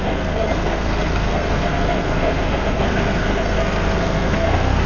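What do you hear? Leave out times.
John Deere farm tractor's diesel engine running steadily under load while it pulls a mower through standing grass.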